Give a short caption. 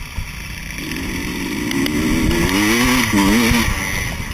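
GasGas 300 EC single-cylinder two-stroke enduro bike engine being ridden hard, its revs rising and falling back several times as the rider opens and closes the throttle. Knocks and rattles are scattered through it.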